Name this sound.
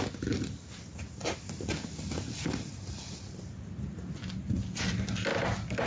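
kittens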